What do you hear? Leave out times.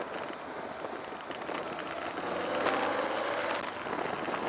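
On-board sound of a BMW K1200R Sport's inline-four engine ridden on wet roads, under a steady rush of wind and tyre noise.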